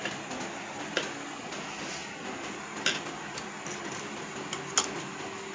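A few light clicks and knocks from hands setting fabric, lace and thread under a sewing machine's needle and presser foot, over steady room noise; a faint steady hum comes in near the end.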